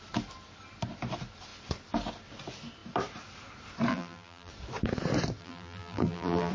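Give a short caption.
Handling noises close to the microphone.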